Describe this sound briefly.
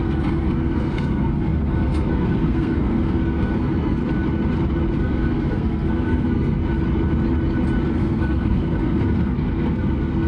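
Cabin noise of a Boeing 737-900ER taxiing, its CFM56-7B jet engines running at low thrust: a steady drone with a steady high whine over it, heard from inside the cabin beside the wing.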